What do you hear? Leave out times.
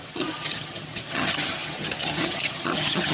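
Gloved hands handling and stacking hard plastic parts on a workbench: many irregular clicks, clacks and knocks, with a few heavier thuds, over a steady low machine hum from the factory.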